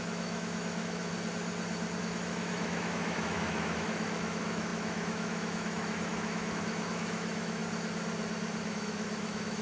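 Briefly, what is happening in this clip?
A steady low mechanical hum over a faint hiss, like an engine or machine running at idle.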